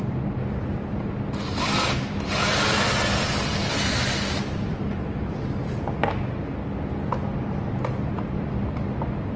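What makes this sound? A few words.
power drill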